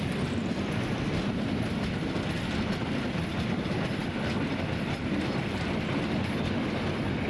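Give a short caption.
Freight train's high-sided open wagons rolling past close by: a steady rumble and rattle of steel wheels on the rails, with clickety-clack over the rail joints.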